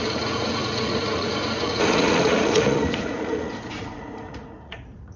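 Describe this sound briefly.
Metal lathe running steadily.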